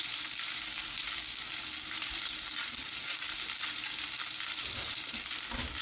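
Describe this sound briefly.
Salmon fillets searing in a hot oiled frying pan: a steady sizzling hiss with scattered crackles and pops of spitting oil.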